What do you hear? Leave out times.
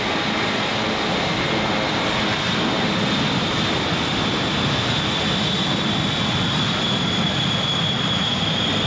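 Boeing VC-137C (707) with four Pratt & Whitney TF33 (JT3D) turbofans at takeoff power, rolling, lifting off and climbing away.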